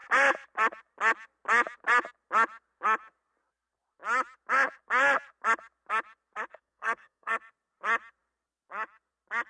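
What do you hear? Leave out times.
Canada goose honking.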